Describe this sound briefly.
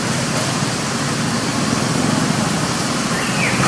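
Outdoor ambience: a steady hiss of background noise.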